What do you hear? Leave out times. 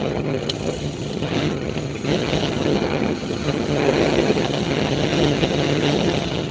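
Wind rushing over a skier's camera microphone during a downhill run, mixed with the hiss of skis sliding on snow.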